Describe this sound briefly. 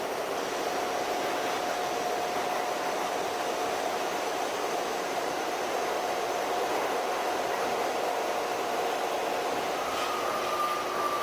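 New York City Subway R68 car with Westinghouse propulsion running at speed, heard from inside the car: a steady loud rumble and rush of wheels on rail with a steady whine, and a faint high whine that slowly rises.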